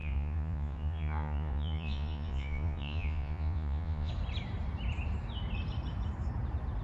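Wild birds chirping, with short high calls that fall in pitch repeating every second or so over a steady low rumble.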